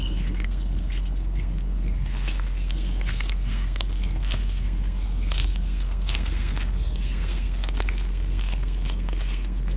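Rubber-gloved fingers kneading and folding soft polymer clay: faint crinkling of the gloves with scattered small clicks.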